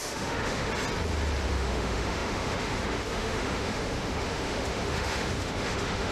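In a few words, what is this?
welding arc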